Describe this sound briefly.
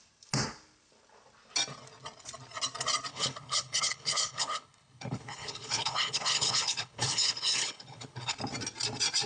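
Metal wire whisk stirring a cream sauce in a skillet, its wires ticking rapidly against the pan.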